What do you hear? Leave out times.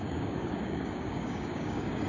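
Ocean surf breaking on a sandy beach and washing up the shore.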